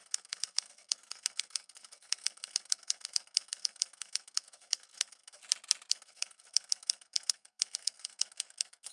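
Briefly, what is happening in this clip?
Typewriter typing.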